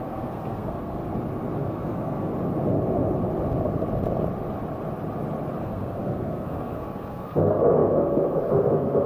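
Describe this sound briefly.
Heavy rainstorm.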